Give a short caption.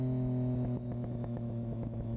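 Motorcycle engine running under way, its pitch climbing several times as it accelerates out of bends and falling back sharply as the throttle closes or the gears change.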